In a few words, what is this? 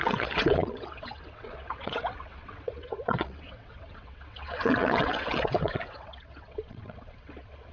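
sea waves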